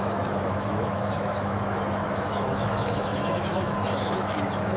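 Steady outdoor background noise with a low hum, and faint birdsong high above it from about one and a half seconds in; a single click near the end.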